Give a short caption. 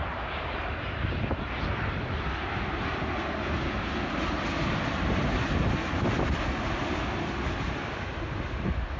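Boeing 787-9 airliner on final approach passing low overhead.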